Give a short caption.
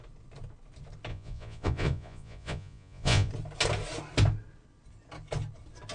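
Sharp metal clicks, knocks and short scrapes as a 5.25-inch floppy drive is worked loose inside a sheet-metal SCSI drive enclosure, over a low steady hum.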